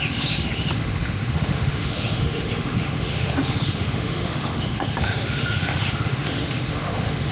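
Outdoor field ambience: scattered small bird chirps over a steady low rumble, with a sharp click about three seconds in and a louder one about five seconds in.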